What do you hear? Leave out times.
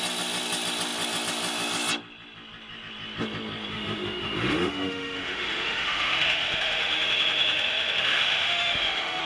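1965 Flandria Concorde 5 hp motorcycle engine being started.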